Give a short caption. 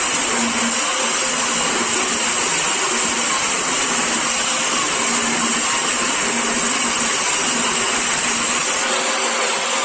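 Portable bench-top table saw starting up and ripping a thick wooden plank lengthwise, its motor running loud and steady under load.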